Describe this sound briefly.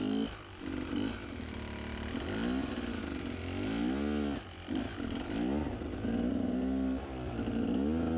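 Enduro dirt bike engine revving hard in repeated bursts.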